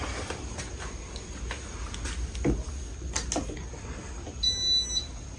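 Casablanca Spirit of Saturn ceiling fan starting from rest and spinning up, with a low steady hum and scattered light clicks and ticks. A short, high beep sounds about four and a half seconds in.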